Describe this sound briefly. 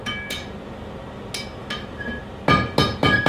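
Hand hammer striking red-hot steel on a steel anvil's horn, rounding the ring of a bottle opener.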